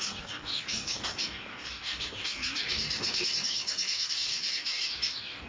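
Many small aviary birds chirping and chattering together in a dense, continuous chorus of rapid high-pitched calls, a little louder and busier in the second half.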